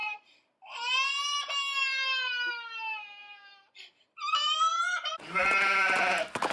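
Newborn baby crying in high wails that fall in pitch: a long wail, then a shorter one. About five seconds in, a louder, rough, lower-pitched voice cuts in for about two seconds and stops abruptly.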